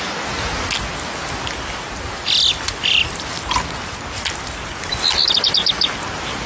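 Bird calls: two short high chirps a little before halfway, then a quick trill of about eight high notes, with a few sharp clicks in between.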